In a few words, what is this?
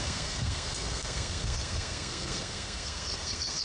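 animal call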